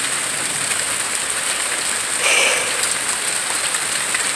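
Steady rain falling, an even hiss with scattered drop ticks. A brief louder noise sounds about two and a half seconds in.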